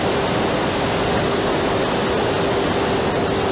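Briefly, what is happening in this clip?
Steady rush of air over the onboard camera of a FlightLine Spitfire 1600 mm RC plane in flight, with a steady hum from its electric motor and propeller.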